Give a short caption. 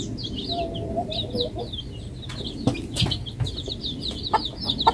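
A brood of chicks peeping continuously in high, overlapping cheeps, with the Cheonggye mother hen clucking low a couple of times. Scattered sharp ticks run through it.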